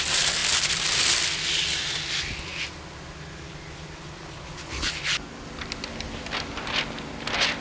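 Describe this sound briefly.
Window tint film crinkling and a pump spray bottle spraying water onto the truck's door glass.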